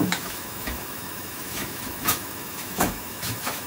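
Dark sauce for tendon heating in a saucepan on a gas stove, with faint, irregular pops and ticks of bubbles over a low hiss; the loudest pops come about one and a half and two and a half seconds in.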